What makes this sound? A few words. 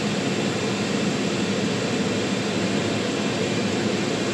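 machine roar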